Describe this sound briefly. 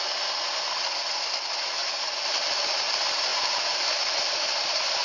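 3D-printed plastic gearbox driven by eight small 12 V DC motors, running steadily with a high whine.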